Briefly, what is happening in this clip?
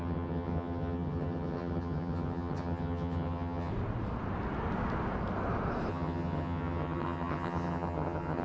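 Highway traffic going by, a steady road noise with a low rumble that swells as vehicles pass one after another.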